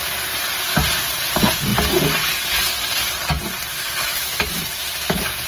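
Chicken strips sizzling steadily in hot oil in a wok, stir-fried with a wooden spoon. From about half a second in, the spoon scrapes and knocks against the pan about once a second.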